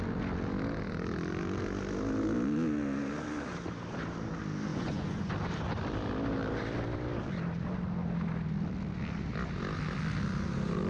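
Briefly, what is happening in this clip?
Suzuki RM-Z motocross bike's single-cylinder four-stroke engine, revving up and falling off again and again as the bike accelerates out of and slows into corners, with wind rushing over the microphone.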